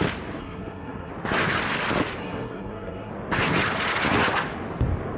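Loud rumbling noise that swells into three long bursts about two seconds apart, with a deep thump near the end, like explosions or cannon fire.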